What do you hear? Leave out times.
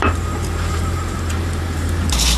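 Bok choy and chicken stir-frying in a pan, stirred with a wooden spoon.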